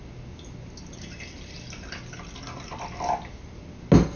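Vinegar being poured from a glass vessel into a glass beaker, a faint trickle of liquid. About three and a half seconds in come two sharp knocks a third of a second apart, the glass being set down on the countertop.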